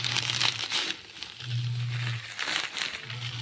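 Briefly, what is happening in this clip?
Dry misua noodles being crushed and broken apart by hand over the pot, a crinkling, crunching noise in several bursts.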